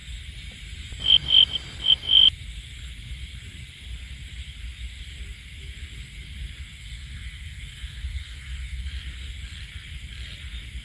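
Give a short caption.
Frogs calling at night over a steady high-pitched insect drone.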